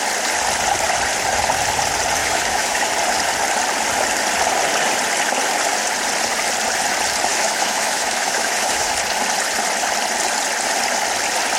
Sound effects > Natural elements and explosions
Small waterfall in a stream trickling over rocks and sticks. Captured with a Rode NTG-3.